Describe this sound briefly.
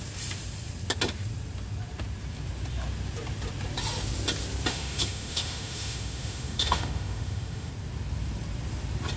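Metal spatula scraping and clacking against a wok in quick, irregular strokes as minced pork with holy basil sizzles, stir-fried over high heat.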